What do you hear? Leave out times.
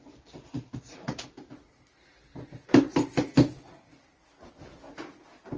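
Hands patting and slapping a thin round of flatbread dough spread over a cloth-covered bread cushion.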